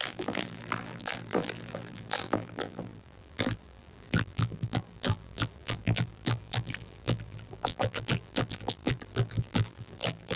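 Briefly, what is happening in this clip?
Hands squeezing and kneading slime.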